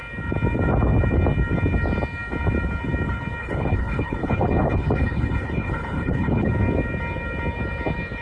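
Wind gusting on the microphone over the distant sound of a pair of DJ class diesel-electric locomotives approaching, with a steady high-pitched whine of several tones throughout.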